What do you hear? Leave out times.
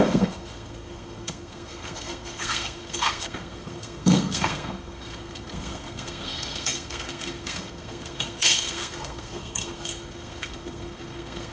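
Irregular metallic clicks, taps and knocks of pliers, stiff copper wire and a plastic duplex receptacle being handled while the wires are bent onto the outlet's terminals.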